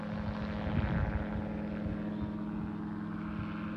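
Gyrocopter's engine and propeller running steadily as it flies away after takeoff, with wind rumbling on the microphone, strongest about a second in.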